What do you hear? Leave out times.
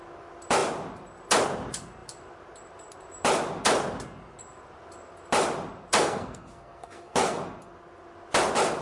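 A string of about eleven pistol shots from a MetroArms MAC 1911 fired at an uneven pace, some in quick pairs, each booming and echoing in an indoor range. Spent brass cases clink between the shots over a steady low hum.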